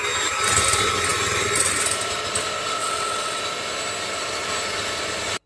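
Electric hand mixer running with its beaters whipping egg whites in a glass bowl: a steady motor whine with a rattling wash of noise, which stops abruptly near the end as the whites reach stiff peaks.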